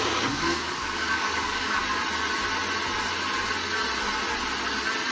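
Countertop blender switched on, its motor starting abruptly and running at a steady speed as it blends a thick papaya punch.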